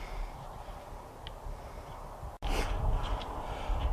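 Low rumble of wind and handling noise on the camera microphone. It breaks off sharply about two and a half seconds in, and comes back louder.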